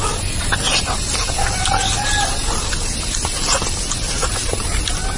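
Eating by hand from a brass plate: small clicks and scrapes of fingers gathering rice on the metal, and chewing. A faint, drawn-out animal call sounds twice in the background.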